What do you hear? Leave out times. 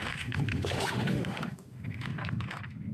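Water sloshing and splashing, continuous and irregular.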